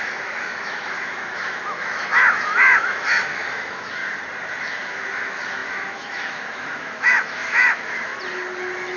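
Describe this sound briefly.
Harsh bird caws in short groups.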